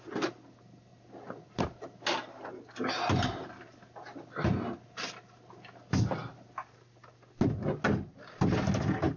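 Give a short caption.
Irregular knocks, thumps and rattling scrapes from a Stihl chainsaw being lifted and handled with its engine off, over a faint steady hum.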